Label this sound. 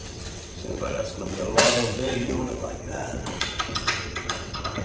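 hammer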